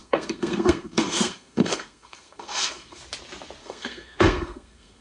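A plastic supplement tub being handled on a stone countertop: a run of clicks, scrapes and rustles from the tub and its lid. A sharp knock, the loudest sound, comes about four and a half seconds in.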